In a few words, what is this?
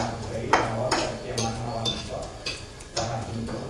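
fork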